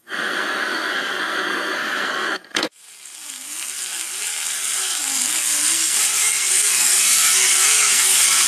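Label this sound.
die grinder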